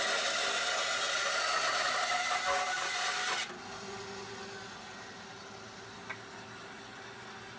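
Record Power BS400 bandsaw with a 3/8-inch blade cutting a curve through a wooden block. The cut ends suddenly about three and a half seconds in, and the saw runs on unloaded, quieter, with a steady hum. A few light clicks come near the end.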